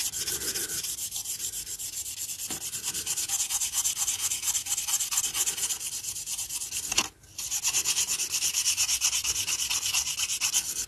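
Nail buffer block rubbed quickly back and forth over a clear plastic model windscreen, a fine scratchy rubbing in about five short strokes a second, sanding scratches out of the plastic. It breaks off briefly about seven seconds in.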